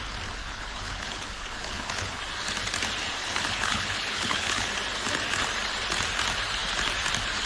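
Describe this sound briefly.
HO-scale model E5 series shinkansen running on the elevated track: a steady rushing clatter of small metal wheels on the rails, with the model's motor humming underneath.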